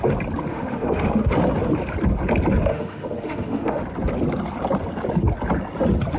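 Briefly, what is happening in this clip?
Choppy lake water sloshing and slapping against a kayak, with irregular knocks and wind on the microphone.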